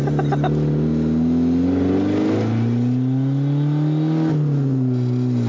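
Honda Civic four-cylinder engine heard from inside the cabin under acceleration: the revs climb steadily, then drop sharply at a gear change a little past four seconds in, and sag again toward the end.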